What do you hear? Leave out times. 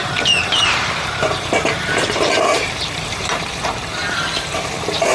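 Lobster in sauce simmering in a frying pan over a steady low rumble, while hard lobster shell pieces are set into the pan, clicking and knocking against the pan and each other.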